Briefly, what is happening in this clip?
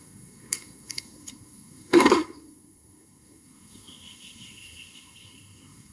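Metal spoon prying an oyster shell open: a few light clicks of metal on shell.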